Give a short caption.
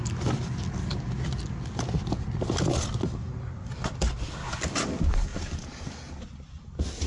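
Scattered clicks, knocks and rustling as a child car seat is unlatched and lifted out of a car's back seat.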